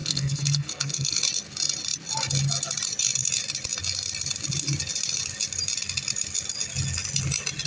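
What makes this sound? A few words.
arc welder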